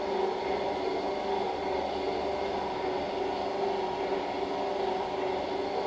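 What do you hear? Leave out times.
Steady hum and hiss of running surgical equipment, with a constant low tone underneath.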